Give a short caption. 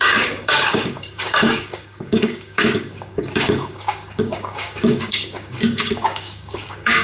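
Metal fork and spoon scraping and clinking on a ceramic plate as the last food is scooped up, in many quick strokes. Close-up chewing and mouth sounds come between the scrapes.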